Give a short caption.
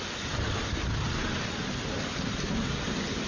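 Sound-designed heavy rain: a steady hiss of downpour, with low thunder rumbles rolling in several times.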